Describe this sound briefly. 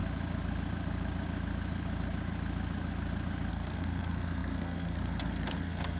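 Volvo EC55C mini excavator's diesel engine idling steadily, with a few faint clicks here and there.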